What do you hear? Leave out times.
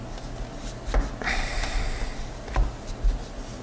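Cardboard trading cards being flipped through by hand, one card at a time.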